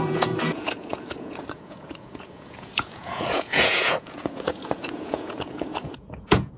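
Close-up eating sounds: chewing and biting of crispy, sauce-coated fried food, with many small crunches and clicks. Near the end come two sharp clicks.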